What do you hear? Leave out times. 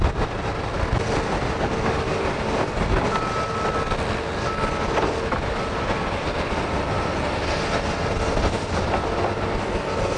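Diesel engines of crawler excavators and a loaded dump truck running under working load, with a steady whine over the engine noise and occasional knocks.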